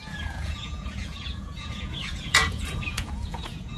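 Birds calling and chirping in short notes in the background, with one sharp clink of steel tableware about two and a half seconds in and a few fainter clicks just after.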